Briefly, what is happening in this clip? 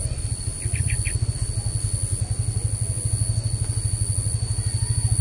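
Outdoor ambience: a steady low wind rumble on the microphone.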